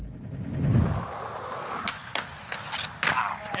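A skateboard makes a low rumble over concrete, then its board clacks sharply several times against hard surfaces, loudest a little after three seconds in. A person laughs at the very end.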